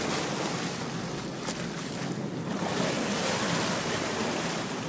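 Sea water churning and splashing beside a boat's hull, with wind buffeting the microphone and a low steady boat engine hum underneath.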